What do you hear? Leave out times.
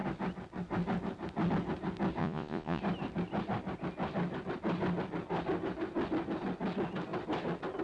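Steam locomotive hauling a passenger train round a sharp curve at reduced speed.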